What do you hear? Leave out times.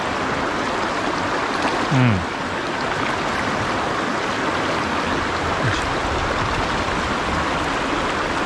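Fast mountain stream rushing and splashing over rocks close by, a steady water noise throughout.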